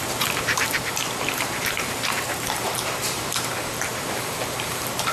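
A small dog eating chunky food from a stainless steel bowl: wet chewing and biting with irregular sharp clicks, several a second.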